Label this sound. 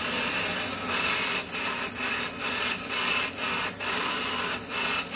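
belt grinder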